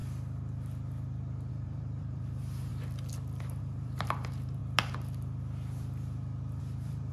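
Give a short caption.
A steady low hum.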